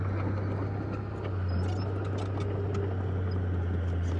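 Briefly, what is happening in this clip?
Heavy diesel engine of earthmoving machinery running steadily with a low drone.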